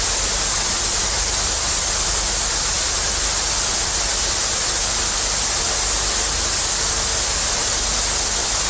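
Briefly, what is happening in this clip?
Off-air television static: a steady, even hiss of white noise, brightest in the high end.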